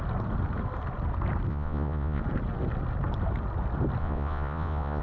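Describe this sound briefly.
Wind buffeting the microphone and choppy water slapping and rushing along a surfski's hull as it is paddled through chop, with paddle splashes.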